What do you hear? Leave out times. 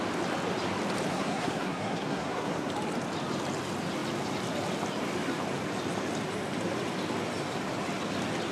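Small waves lapping at the water's edge, a steady wash of water.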